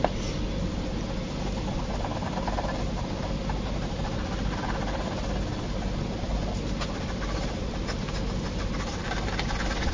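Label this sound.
pencil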